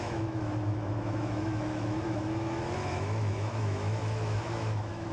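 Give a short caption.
Dirt late model's Chevrolet 604 small-block crate V8 at racing speed, heard from inside the cockpit.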